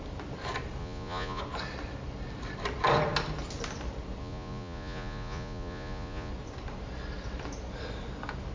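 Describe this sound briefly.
Scattered metal clicks and taps of hand tools working loose a drum-era truck's front brake caliper and brake hose.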